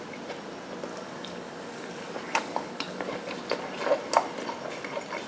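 A person chewing a crisp birria taco: faint chewing and mouth sounds, with a few soft clicks and smacks around the middle.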